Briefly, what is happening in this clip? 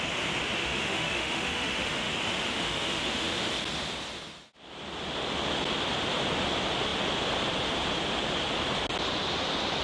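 Steady rush of a small waterfall and mountain stream.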